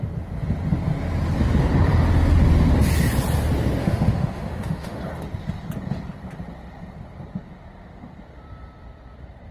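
Chiltern Railways diesel multiple unit passing through at speed. Engine and wheel-on-rail noise build as it approaches and peak as it goes by two to four seconds in, with a brief rush of air, then fade as it runs away down the line with a few clicks from the wheels.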